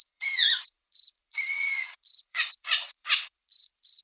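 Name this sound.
cricket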